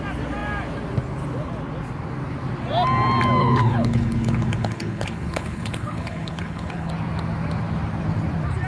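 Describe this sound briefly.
Voices calling out across an outdoor soccer field during play.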